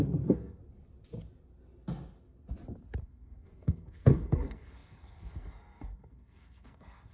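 Irregular knocks and clicks, about a dozen, from stereo equipment being handled and its controls worked, loudest in two clusters near the start and about halfway through.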